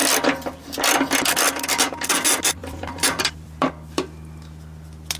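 Hand ratchet wrench clicking rapidly on a bolt for about three seconds, then two single clicks. A low steady hum runs underneath in the second half.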